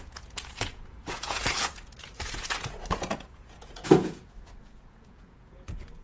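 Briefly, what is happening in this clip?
Plastic wrapping and foil trading-card packs crinkling and tearing, with small knocks of handling, as a 2018 Bowman Draft Jumbo box is opened and its packs are pulled out and stacked on the table.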